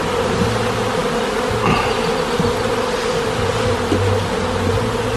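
A colony of honey bees buzzing in a steady hum from the opened hive.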